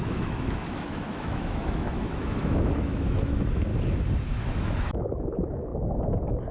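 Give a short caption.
Ocean water and wind rushing over an action camera's microphone as a surfer wades out and paddles, with water splashing close to the lens.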